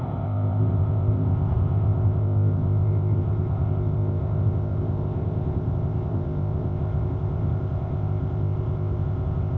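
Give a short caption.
Steady in-cabin drone of an Airbus A330-300 in flight: its Rolls-Royce Trent 700 engines and the airflow past the fuselage give a strong, even low hum with fainter steady tones above it.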